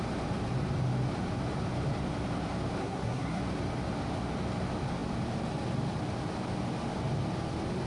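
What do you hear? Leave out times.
Cabin noise of a Gillig Advantage hybrid transit bus under way: a steady low drone from the drivetrain and the running air conditioning.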